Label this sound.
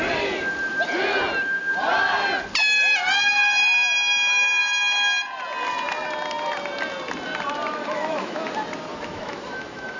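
air horn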